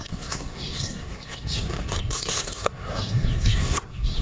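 Kitchen knife slicing a red onion on a wooden chopping board, with a couple of sharp knocks of the blade on the wood about two and a half and three and a half seconds in. Birds chirp throughout.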